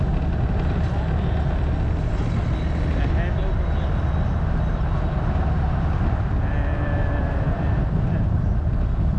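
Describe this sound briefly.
Motorbike engine running steadily under way, with wind rumble and road noise on a GoPro camera mounted on the bike.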